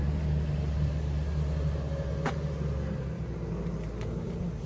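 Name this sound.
engine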